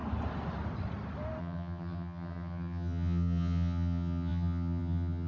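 A low engine hum comes up about two and a half seconds in and runs on steadily over faint outdoor background.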